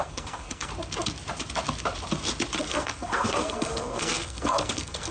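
Chickens clucking while they peck grain from a plastic feeding basin, with quick, irregular beak taps on the plastic and a few louder clucks about three to five seconds in.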